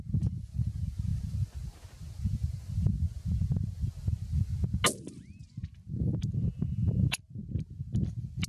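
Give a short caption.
Wind buffeting the microphone outdoors: a loud, gusting low rumble that rises and falls irregularly. A few sharp clicks and knocks come through it.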